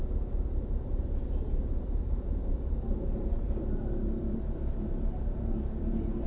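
Subway train running, a steady low rumble heard from inside the car; about three seconds in a steady whine joins the rumble.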